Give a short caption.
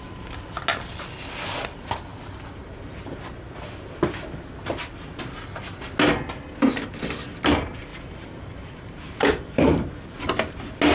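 Irregular wooden knocks and clacks of a plywood pulley and its wooden pivot jig being handled and set down on a table saw.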